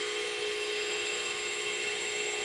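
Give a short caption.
Electric hydraulic power unit of a Max Jax portable two-post lift running, a steady electric-motor hum, as it pumps fluid to raise the lift rams.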